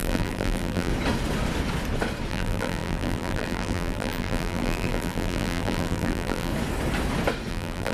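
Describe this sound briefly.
Freight train of coal gondolas and hopper cars rolling steadily past: a constant low rumble with the wheels clicking irregularly over rail joints.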